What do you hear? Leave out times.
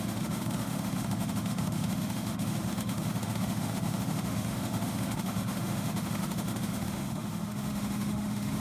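Supercharged V8 of a front-engine dragster, up on wheel stands for a warm-up, idling steadily and loudly.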